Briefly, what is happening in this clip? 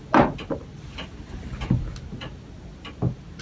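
A steady, faint, evenly spaced ticking runs under small handling noises from work on a plastic model.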